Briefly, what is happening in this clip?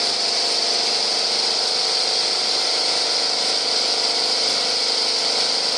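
Multi-needle quilting machine running at high speed: a loud, steady mechanical whir of its needle bars and drive that holds even throughout.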